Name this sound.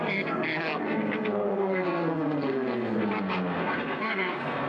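racing airplane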